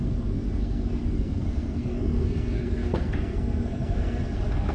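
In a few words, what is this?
engine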